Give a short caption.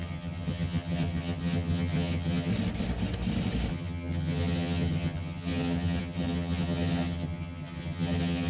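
Juki industrial sewing machine stitching in several runs, topstitching a neckline. It stops briefly a few times between runs.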